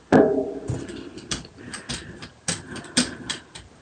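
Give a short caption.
A paintbrush dabbing acrylic paint onto a gel printing plate.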